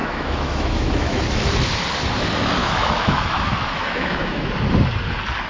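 Wind rushing over the microphone as a steady wash of noise, with a couple of dull thumps about three and five seconds in.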